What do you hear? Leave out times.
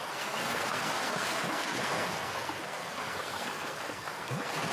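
Sea waves washing against a breakwater.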